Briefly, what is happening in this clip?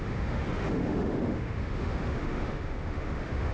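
Wind buffeting the microphone of a moving motorcycle, over the steady running of the Honda CRF250L's single-cylinder engine.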